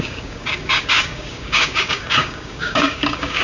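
Phone-case packaging being opened and handled: short bursts of rustling and crinkling, with one sharp click a little after two and a half seconds in.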